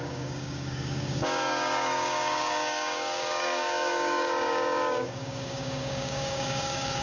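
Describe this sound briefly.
BNSF diesel locomotive horn blowing the grade-crossing signal, long, long, short, long.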